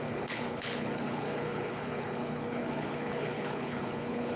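Three sharp metallic clicks of a compact Sig pistol being handled, the first the loudest, about half a second to a second in, over a steady ventilation hum.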